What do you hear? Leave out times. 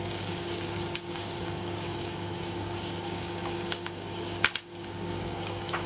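Tadka of mustard seeds, cumin, curry leaves, green chillies and ginger sizzling in hot oil in a small pan, stirred with a wooden spatula, over a steady electrical hum.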